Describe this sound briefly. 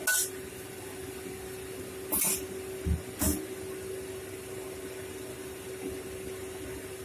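Metal cookware clanking against a wok of frying shredded potatoes.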